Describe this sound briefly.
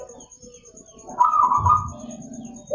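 Zebra dove (perkutut) cooing in repeated phrases, each starting on a higher note and dropping to a lower rolling coo.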